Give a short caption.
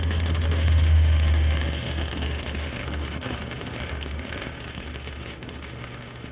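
Electric arc welding on steel: the arc's steady crackle and hiss as a bead is laid.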